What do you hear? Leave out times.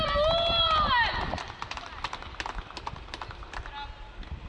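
Tennis play on a clay court: scattered sharp clicks and scuffs of ball strikes and running footsteps.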